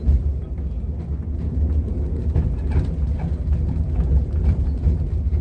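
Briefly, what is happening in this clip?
Steady low rumble of a small railway passenger carriage rolling along the track, with scattered clicks and knocks from the wheels on the rails.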